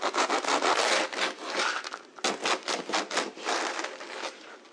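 A long knife sawing back and forth through the hard crust of a homemade campagne loaf, a quick crackling scrape. It comes in two runs of strokes, the second starting about two and a half seconds in and fading near the end.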